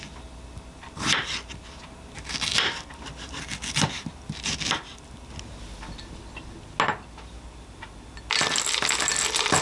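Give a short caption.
Kitchen handling sounds.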